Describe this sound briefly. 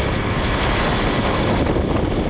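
Steady rush of wind on the microphone over the drone of a motorbike engine and tyres at cruising speed, with no change in pace.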